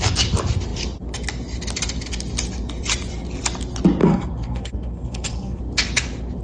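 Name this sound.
knife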